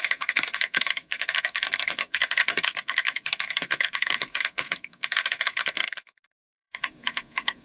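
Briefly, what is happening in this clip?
Fast typing on a mechanical keyboard with Gazzew U4T 65g tactile switches, MT3-profile PBT keycaps, an FR4 plate and an aluminium case: a dense run of keystroke clacks with a few short pauses.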